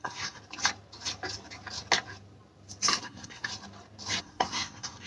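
A spoon stirring thick batter in a ceramic bowl: a string of irregular wet scrapes and knocks against the bowl, loudest about three seconds in and again past four seconds.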